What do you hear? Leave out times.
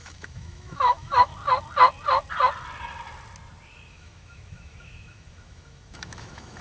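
Turkey yelping.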